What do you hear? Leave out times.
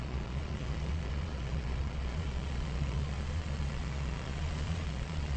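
Steady rumble and tyre hiss of a vehicle driving on wet pavement, heard from inside the cabin.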